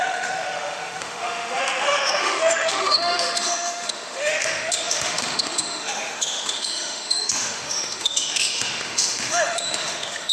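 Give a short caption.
Live basketball game on a hardwood court: sneakers squeak in short high chirps and a ball bounces among shouting voices, echoing in a large gym.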